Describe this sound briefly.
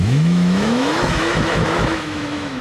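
Porsche flat-six engines.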